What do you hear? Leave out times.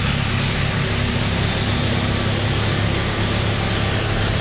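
Large farm tractor's diesel engine running steadily under load while pulling a plastic mulch layer through the soil.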